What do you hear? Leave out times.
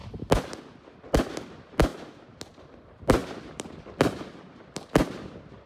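Sonic Boom Loud & Proud 25-shot, half-inch-bore salute cake firing.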